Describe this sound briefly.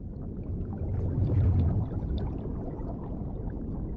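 Underwater rush of air bubbles.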